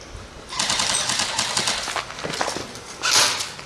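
Airsoft electric rifle firing a rapid full-auto burst of about a second, a fast run of sharp clicks. Two louder crunches follow near the end.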